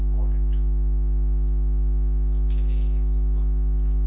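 Steady, low electrical mains hum with a buzz to it, unchanging throughout.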